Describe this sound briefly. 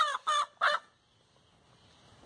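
Caged jilguero singing short, high-pitched phrases in bursts.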